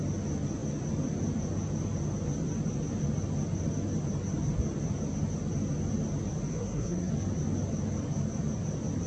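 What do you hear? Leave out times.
A steady low drone with a continuous high-pitched, fast-pulsing trill above it.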